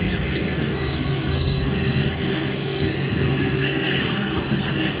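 3D snack pellet processing line running: the roller forming and cutting machines give a steady mechanical hum with a constant high whine.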